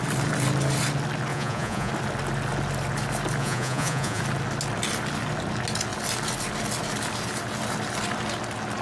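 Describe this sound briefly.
A spatula stirs cubed squash in a wok of simmering coconut milk, over a steady sizzle.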